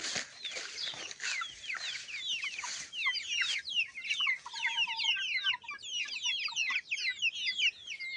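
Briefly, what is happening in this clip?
A flock of young chickens peeping without pause: many short, high, falling peeps.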